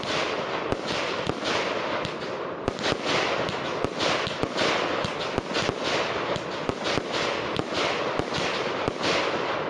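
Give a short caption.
A Double Gold Box 2.0 firework cakebox firing a rapid string of shots.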